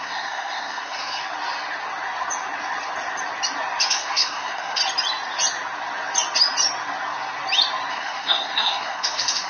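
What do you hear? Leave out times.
Young male sunbird, the cage bird known in Indonesian bird-keeping as kolibri ninja, singing in a run of rapid, high chirps and twitters.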